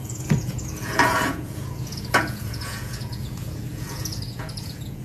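Three short knocks and thumps as a corded drill and a PVC pipe are handled against a wooden trailer, the first the loudest, over a steady low hum and faint high chirping of birds or insects.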